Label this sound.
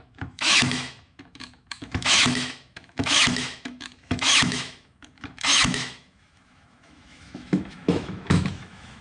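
nail gun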